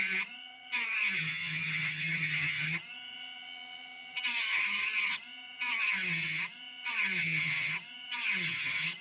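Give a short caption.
Mini Dremel precision rotary cutter whining as its bit cuts along the edge of the metal shield on a phone motherboard, its pitch repeatedly dipping and recovering.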